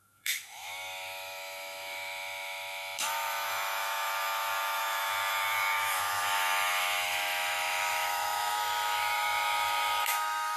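Cordless Wahl Senior-type hair clipper switched on with a click and running with a steady buzz. A second click about two and a half seconds in brings a louder, fuller buzz. Two more clicks near the end, and the motor stops.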